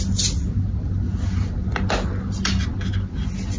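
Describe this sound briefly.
Small plastic container being handled over a bowl of slime.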